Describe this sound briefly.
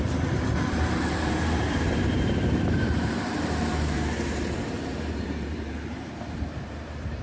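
Two coupled DB Class 612 diesel multiple units pulling out of the station, their underfloor diesel engines running under load as the train accelerates past.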